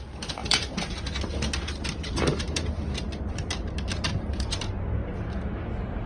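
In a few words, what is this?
dog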